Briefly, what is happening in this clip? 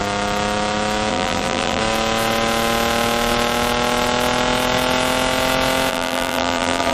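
The engine-swapped BMW E28's engine pulling hard in one long gear.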